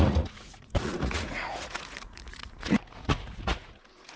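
A handful of sharp thuds and knocks, with the crinkling of a paper cement bag being handled between them.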